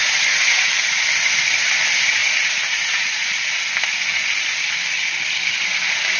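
Chili-stuffed torpedo scad (cencaru) sizzling steadily in shallow hot oil in a frying pan as the fish are laid in.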